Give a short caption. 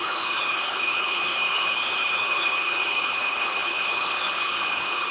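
High-speed dental air-turbine handpiece drilling into a molar: a steady hiss with a whine whose pitch wavers up and down as the bur cuts, and one fixed tone beneath it.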